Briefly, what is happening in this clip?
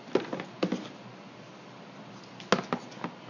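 Hands handling pieces of a plastic toy playset.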